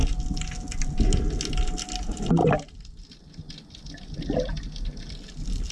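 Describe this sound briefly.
Muffled underwater sound from a camera held underwater: water moving and bubbling around a diver. The sound changes abruptly several times.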